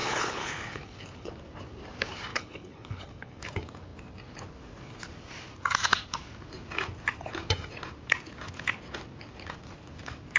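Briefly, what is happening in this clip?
Close-up eating sounds of a man eating rice and pork curry by hand.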